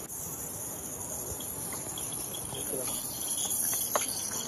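Live-steam model steam locomotive hissing steam: a steady high-pitched hiss.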